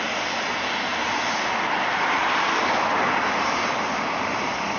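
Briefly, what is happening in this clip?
Twin CFM56-7B turbofan engines of a Boeing 737-800 at low taxi power, giving a steady rushing hiss with a faint high whine.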